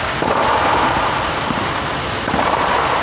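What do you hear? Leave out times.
Tennis balls struck by rackets and bouncing on a clay court: sharp pops.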